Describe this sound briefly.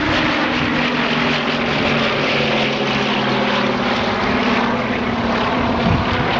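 Bristol Blenheim's twin Bristol Mercury radial piston engines droning in flight.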